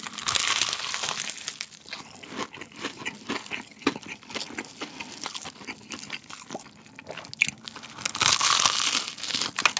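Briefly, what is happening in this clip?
Close-up crunching and chewing of crispy fried chicken whose crust is coated in garlic flakes and breadcrumbs.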